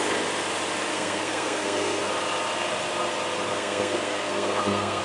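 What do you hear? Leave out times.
Wood-Mizer band sawmill's blade cutting through a poplar log, a steady sawing hiss over the mill's running engine.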